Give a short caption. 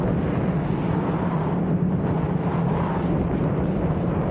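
Wind rushing over the microphone of a camera worn in wingsuit flight, a loud, steady roar with a low drone running through it.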